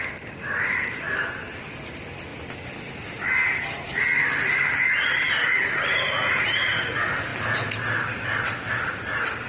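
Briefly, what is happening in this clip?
An animal calling repeatedly: a few short calls.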